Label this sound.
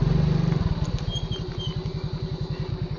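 motorcycle engine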